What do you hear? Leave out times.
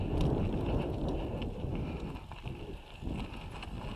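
Mountain bike rolling down a rocky, gravelly singletrack: tyres crunching over loose stones, with a steady stream of rattling knocks from the bike and a low rumble through the camera mount.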